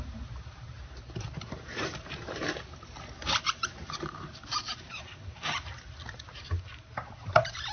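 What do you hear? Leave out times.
Old leather cover of a car's centre console armrest being peeled and worked off its foam cushion and plastic base by hand: irregular scratchy rustling and tearing.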